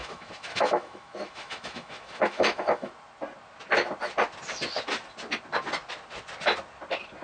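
Wooden blocks and clamps knocking and clattering on a wooden workbench as they are set in place and clamped down, played in fast motion: a quick, irregular string of knocks and clicks.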